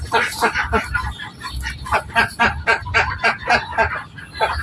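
A dog sniffing hard with its nose down in a hole in the ground, a rapid run of short sniffs, about four or five a second, with brief pauses.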